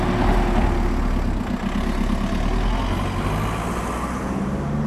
Jezdarska ul., Puškinova ul., Maribor, Slovenia - corners for one minute
one minute for this corner - jezdarska ulica and puškinova ulica
8 August 2012, 15:30